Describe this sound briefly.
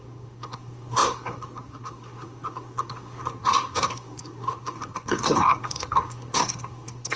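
A screwdriver backing out the terminal screws of an electrical outlet, with scattered light metal clicks and taps as the wires are worked free.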